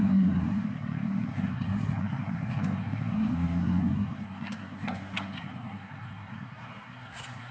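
Diesel engine of a loaded dump truck pulling away along a dirt track, its note climbing twice under load and then fading as the truck drives off.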